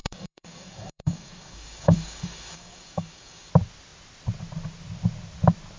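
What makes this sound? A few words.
shotgun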